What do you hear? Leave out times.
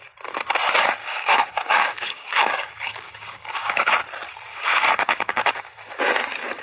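Frozen shaved ice coated in milk powder being bitten off in big bites and chewed: a dense, irregular run of crisp crunches.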